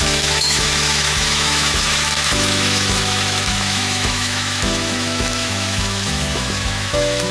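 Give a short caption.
Sliced beef and onion sizzling in a nonstick frying pan as a spatula stirs them, with a few sharp clacks of the spatula against the pan.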